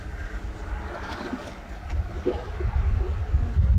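A bird calling faintly a few times, over a steady low rumble of wind on the microphone.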